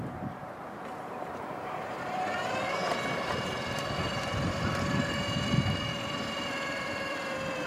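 CREE MH 108 brushless electric outboard motor whining under power. About two to three seconds in its several-toned whine rises in pitch as the motor speeds up, then holds steady and high, over a low rumbling noise.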